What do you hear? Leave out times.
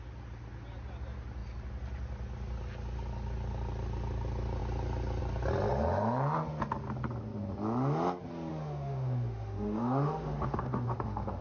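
BMW Z4 roadster engine through its sports exhaust.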